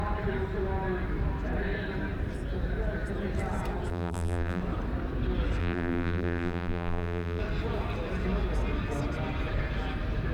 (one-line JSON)
{"title": "Silverstone Circuit, Towcester, UK - british motorcycle grand prix ... 2021", "date": "2021-08-28 14:10:00", "description": "moto grand prix qualifying one ... wellington straight ... dpa 4060s to MixPre3 ...", "latitude": "52.08", "longitude": "-1.02", "altitude": "157", "timezone": "Europe/London"}